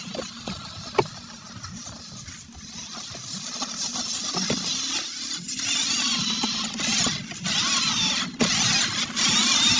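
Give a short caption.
Electric motors and gears of a toy remote-control climbing car whining as it drives through grass.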